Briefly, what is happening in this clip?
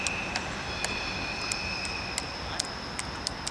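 Freight train of insulated boxcars rolling away, its steady rumble slowly fading.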